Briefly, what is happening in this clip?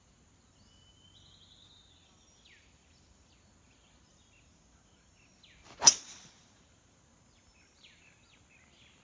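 Golf club striking the ball on two full swings, each a single sharp click.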